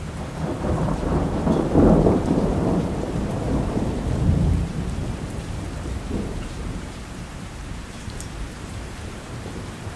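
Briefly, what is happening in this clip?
Soft rain.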